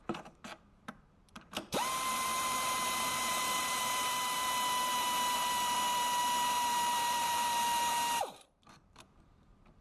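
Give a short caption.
Pneumatic air ratchet spinning out half-inch bolts.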